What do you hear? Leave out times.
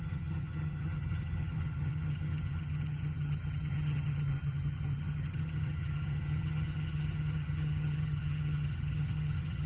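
Steady, loud hum of an AeroQuad quadrotor's motors and propellers, heard up close through the camera mounted on the craft.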